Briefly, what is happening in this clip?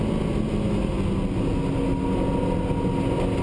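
Racing car's engine heard from inside the cabin at full throttle, its pitch climbing slowly as the car gathers speed.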